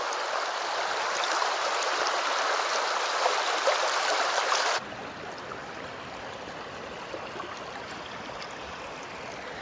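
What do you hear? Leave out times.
Shallow stream rushing over stones, a steady water noise that changes level abruptly several times where clips are joined.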